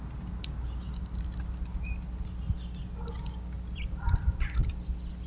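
Small birds at a seed feeder: scattered sharp ticks of pecking and seed handling, with a short flurry of wing flutters about four seconds in, over a steady low hum.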